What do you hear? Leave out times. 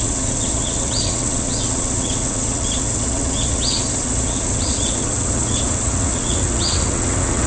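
A steady, high-pitched insect drone.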